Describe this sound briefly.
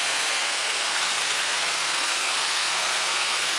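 Water cascading down the face of Houston's Water Wall fountain: a steady, even rush of falling water.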